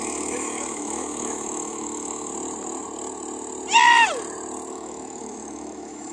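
Small boat's outboard motor running steadily as it pulls away, growing fainter with distance. About halfway through, a brief loud call falling in pitch cuts across it.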